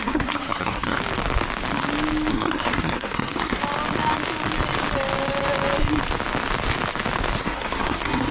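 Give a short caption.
Steady rain falling on a road and wet ground, a dense hiss full of single drop hits.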